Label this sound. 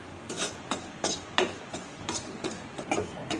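spatula stirring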